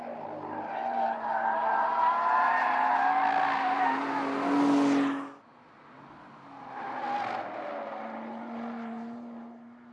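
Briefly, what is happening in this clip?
Porsche Panamera 4S E-Hybrid, twin-turbo V6 plug-in hybrid, driven hard through corners: its engine runs under load while the tyres squeal. It comes in three swelling and fading passes.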